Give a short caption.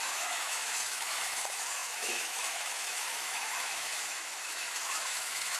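Mecanum-wheel robot drivebase driving on carpet.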